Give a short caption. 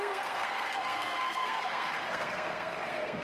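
Basketball game sounds in a school gymnasium: spectators' chatter and players' voices echoing in the hall.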